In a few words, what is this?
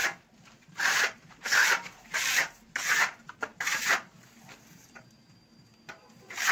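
trowel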